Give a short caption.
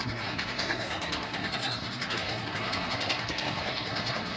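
Blacksmith's forge fire: a steady rushing noise with a dense crackle of fine clicks.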